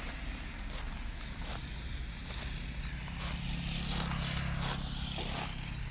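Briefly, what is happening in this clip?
A car driving past on the road and the steady hum of a small camera drone's propellers hovering a few metres up, with a few pitched tones and scattered crackles.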